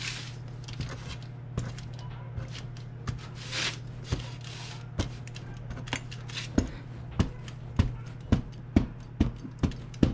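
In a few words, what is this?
glass tapping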